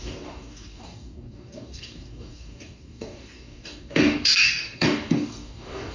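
A puppy's paws and claws clattering on a small wooden platform on a vinyl floor: a quick run of loud sharp clacks about four seconds in, with lighter claw taps around it.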